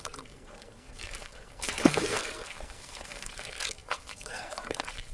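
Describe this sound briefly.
Water trickling and lapping at the water's edge.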